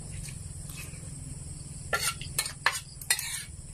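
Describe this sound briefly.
Metal spoons clinking and scraping against plates while eating, in scattered sharp clicks.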